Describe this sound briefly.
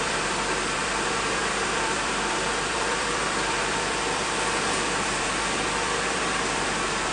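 Mercedes-Benz car engine idling steadily, heard from inside the cabin as an even hiss with a faint low hum.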